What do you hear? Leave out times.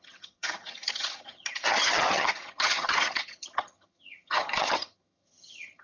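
High chirping calls in a quick run.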